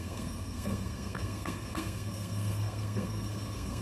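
Three light, sharp clicks about a third of a second apart, a little past the first second, from small plastic toy pieces being handled, over a steady low hum.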